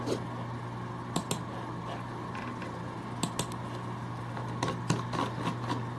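Laptop keyboard being typed on: scattered soft key clicks, singly and in quick little runs, over a low steady hum.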